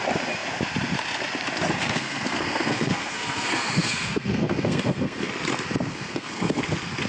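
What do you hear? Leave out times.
Jeep Wrangler TJ crawling slowly down a steep rock chute at close range, its engine running low under the crunch and scrape of its 33-inch tyres over loose rock and gravel, with many short crackles as stones shift under the wheels.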